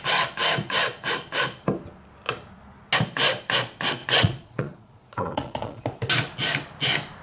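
Brushless cordless drill driving screws through an aluminium bracket into a wooden turkey-fan mount, in three spells of quick, even pulsing, about five a second, with short pauses between.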